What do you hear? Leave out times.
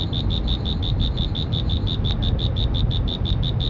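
An insect trilling continuously.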